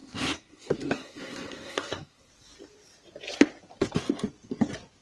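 An electric chainsaw, not running, being handled and turned over on a cardboard box: its plastic body gives rustles and scrapes, then a quick run of sharp clicks and knocks about three and a half to five seconds in.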